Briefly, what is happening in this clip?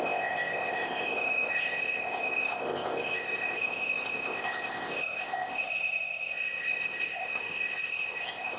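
Alishan Forest Railway steam train's wooden carriages running over the track, heard from a carriage window. The wheels give high, steady squeals that come and go on the curves over a constant rumble of the running gear.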